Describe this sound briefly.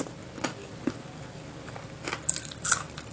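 Close-miked eating sounds: wet chewing and mouth smacks, with short sharp clicks scattered irregularly throughout, as rice and chicken curry are mixed with the fingers and eaten by hand.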